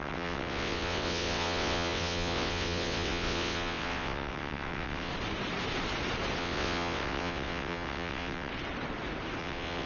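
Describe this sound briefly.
Wind rushing hard over the microphone of a rider on a steel floorless roller coaster, mixed with the rumble of the train running on its track.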